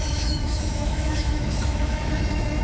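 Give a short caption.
Double-stack container freight train rolling past close by: a steady loud rumble and clatter of wheels on rail, with a faint high wheel squeal now and then.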